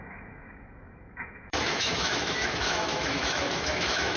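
Large antique horizontal side-shaft gas engine with twin flywheels running, with a steady mechanical clatter and a regular clicking beat. About one and a half seconds in, the sound turns abruptly much louder and clearer.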